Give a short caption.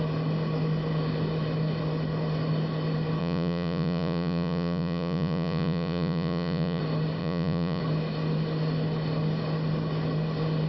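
Metal lathe taking a continuous turning cut: a steady, unchanging low hum from the machine under an even rush of cutting noise as long curling chips peel off the workpiece.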